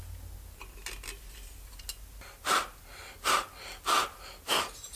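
A person's breath: four short puffs of air about half a second apart, over a steady low hum, with a few faint clicks of parts being handled before them.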